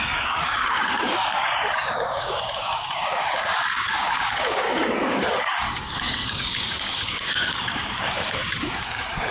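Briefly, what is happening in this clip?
Wind rushing over the bike-mounted microphone and tyres rolling over a dry dirt forest trail as a hardtail e-mountain bike rides downhill.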